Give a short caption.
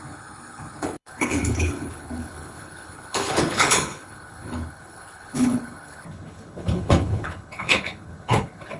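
Dishes and kitchenware being handled: a run of sharp clinks, knocks and clatters of glass, metal and crockery as items are moved in a steel sink and taken from a dishwasher rack.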